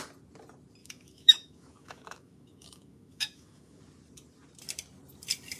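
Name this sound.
frying garlic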